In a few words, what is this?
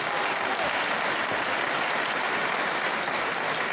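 crowd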